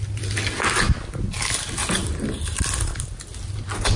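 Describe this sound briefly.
Fluffy slime studded with foam beads being stretched and kneaded by hand, giving soft sticky crackles and pops.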